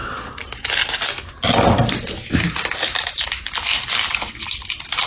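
A foil Pokémon trading-card booster-pack wrapper crinkling and tearing as it is opened by hand, with a brief low sound about two seconds in.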